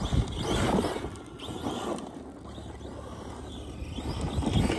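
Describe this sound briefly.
Arrma Big Rock 6S RC monster truck's brushless electric motor whining up to speed in several surges, with tyres spinning and spraying dirt as it slides through drifts.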